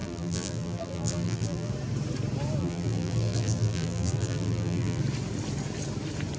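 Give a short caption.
A steady low hum, like a motor running.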